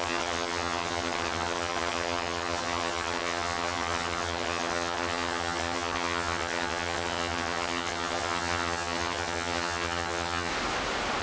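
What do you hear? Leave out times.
Steady rushing hiss of wind on the microphone, with a steady low rumble underneath.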